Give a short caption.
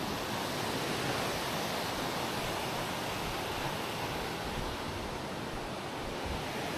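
Steady rushing of flowing water, an even hiss without a break.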